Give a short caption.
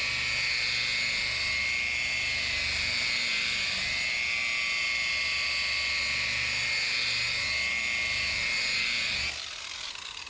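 DeWalt rotary polisher spinning a wool pad against car paint, compounding out wet-sanding marks. It gives a loud, steady motor whine whose pitch wavers slightly.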